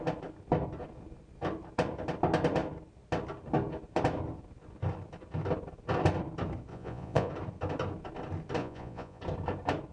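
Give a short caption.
Screwdriver driving a ballast mounting screw into the sheet-metal fluorescent fixture.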